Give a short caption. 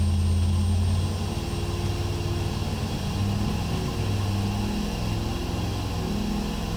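1870s single-cylinder stationary steam engine under steam.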